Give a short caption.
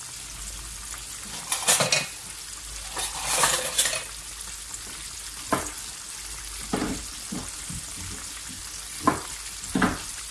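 Flour-breaded chicken pieces frying in oil in a pan.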